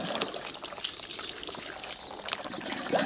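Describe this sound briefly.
Water running from a hose into a full enamel pot and spilling over its rim, a steady trickling and splashing.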